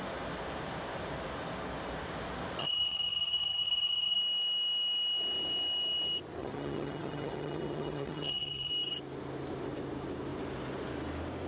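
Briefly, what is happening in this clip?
Cirrus SR20 cockpit: a steady drone from the piston engine and propeller.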